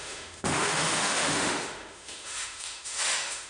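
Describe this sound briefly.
Handling clatter of a Weber kettle grill bowl with three tack-welded metal tube legs as it is flipped over and stood upright.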